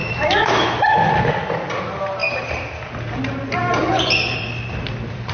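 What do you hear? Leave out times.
Badminton rackets striking a shuttlecock, heard as sharp irregular smacks through a rally, mixed with players' voices calling out, in a large echoing sports hall.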